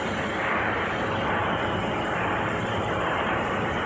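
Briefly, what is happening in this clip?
Puffed snack production line machinery running steadily: a constant mechanical din with a low hum underneath.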